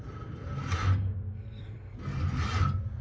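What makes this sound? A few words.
starter motor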